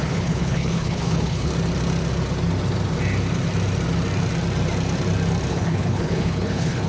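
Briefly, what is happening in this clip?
Kubota PRO688Q combine harvester's diesel engine running steadily.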